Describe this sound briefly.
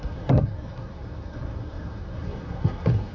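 Several knocks and thumps against the boat.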